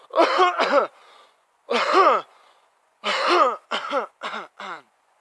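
A man coughing hoarsely into his fist: a series of rough, voiced coughs in fits, ending in a quick run of short coughs. He puts the coughing down to dehydration.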